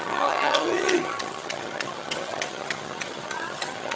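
Indistinct voices of people talking at a distance, with scattered faint sharp clicks.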